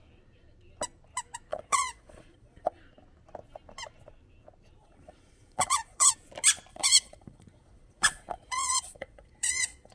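Dog chewing a bare toy squeaker, setting off short, high, wavering squeaks in clusters: a few about a second in, then a run of them from about six seconds to the end.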